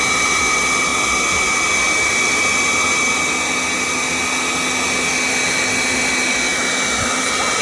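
Hand-held hair dryer running steadily, blowing air onto a Bichon puppy's coat: an even rush of air with a steady high-pitched whine.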